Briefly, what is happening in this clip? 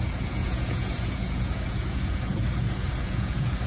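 Pork chops sizzling steadily on a hot electric griddle, with a low steady hum underneath.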